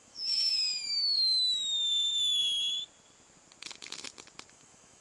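A whistling firework: a loud whistle sliding steadily down in pitch for about two and a half seconds, then a quick string of crackling pops about three and a half seconds in.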